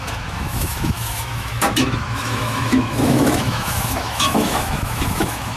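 Footsteps crunching over dry straw stubble, with wind rumbling on the microphone and a few irregular knocks.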